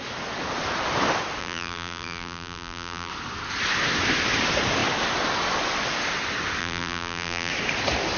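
Rushing sea water churned up in a cruise ship's wake, with wind buffeting the microphone. A few faint high chirps come about two seconds in.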